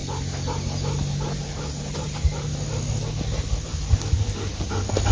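Golden retriever panting in a quick, even rhythm of about three breaths a second.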